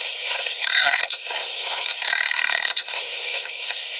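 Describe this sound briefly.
Stick (arc) welding.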